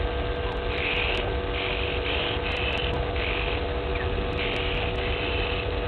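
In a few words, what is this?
animal calls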